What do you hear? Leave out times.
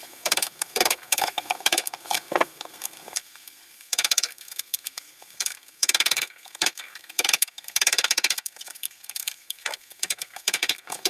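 A wooden mallet strikes a wood chisel in runs of sharp knocks, chopping wood out of an old workbench.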